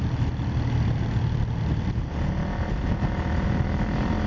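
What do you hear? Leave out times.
Quad bike engine running on the road, its pitch rising as it revs up and falling as it eases off several times, over a steady rush of wind and road noise.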